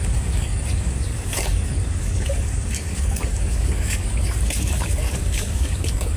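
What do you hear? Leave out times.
Outdoor riverside ambience: a steady low rumble under a thin, steady high-pitched whine, with a few short sharp clicks scattered through it.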